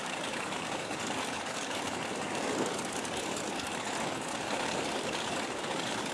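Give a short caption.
Two Top Dragster race engines running loudly at the starting line.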